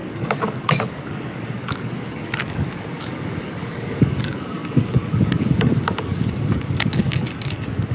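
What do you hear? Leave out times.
Kitchen shears snipping through the rib bones along a raw whole chicken's backbone: a string of sharp, irregular clicks and crunches.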